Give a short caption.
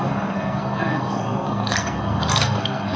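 Close-up eating sounds: a person chewing and biting fried tofu and cucumber.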